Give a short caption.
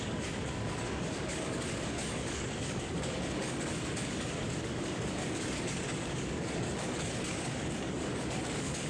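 Kawasaki R188 subway train pulling out of an elevated station, its steel wheels clattering over the rail joints with a loud, steady rumble.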